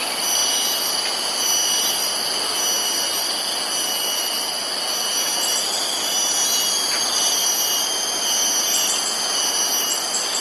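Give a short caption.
A steady chorus of insects, several constant high-pitched tones trilling together without a break, over a soft background hiss.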